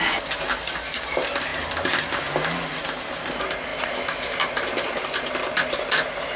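Thick bugali (ugali) being stirred and pressed with a wooden stirring stick in a metal pot: irregular knocks and scrapes of the stick against the pot over a light hiss.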